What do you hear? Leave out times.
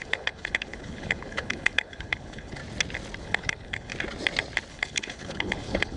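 Mountain bike ridden fast down a dirt trail: tyres on dirt, with constant rapid clicking and rattling from the bike, and wind rumble.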